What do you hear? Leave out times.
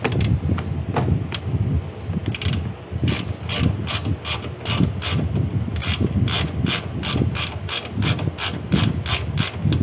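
Hand ratchet wrench clicking as it is worked.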